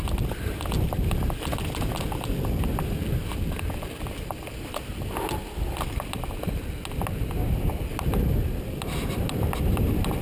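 Mountain bike rolling down a dirt singletrack: a steady low rumble with many irregular clicks and rattles as it jolts over bumps and small stones, and one sharp knock about seven and a half seconds in.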